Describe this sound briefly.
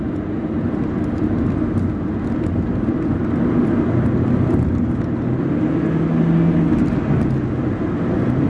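Car engine and road noise heard from inside the cabin while driving at moderate speed, a steady low rumble whose engine note shifts a little as the speed changes.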